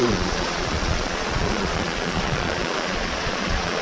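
Steady rushing of a small waterfall, thin streams of water pouring down a mossy rock face into a shallow pool.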